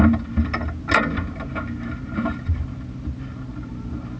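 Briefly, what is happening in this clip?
Kart cross buggy's engine idling steadily.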